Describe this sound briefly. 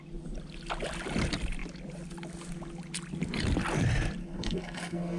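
A few sharp knocks and splashes around a small boat.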